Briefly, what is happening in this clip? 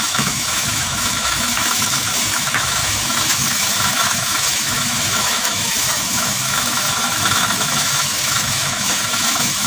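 Steady hissing background noise with a faint hum.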